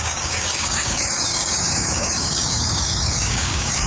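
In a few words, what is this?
foam sprayer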